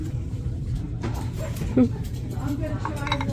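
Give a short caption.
Store ambience under a steady low hum, with scattered light clicks and knocks of ceramics and a cardboard box being handled on a shelf.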